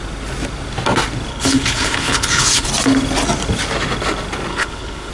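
Sheets of 6x6 patterned paper, 200 g, being handled and leafed through. A sharp tap about a second in is followed by a couple of seconds of paper rustling and sliding, ending in a second tap.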